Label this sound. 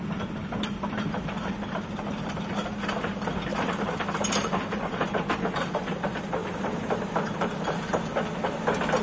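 excavator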